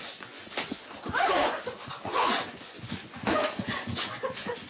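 People crying out and yelling during a scuffle, several loud pained cries, mixed with sharp hits and knocks.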